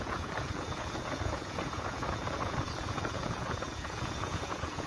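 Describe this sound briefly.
Steady wind rush and road noise from a Bajaj Pulsar 150 motorcycle ridden at about 60 km/h, buffeting the handlebar-mounted camera's microphone, with the single-cylinder engine faint beneath it.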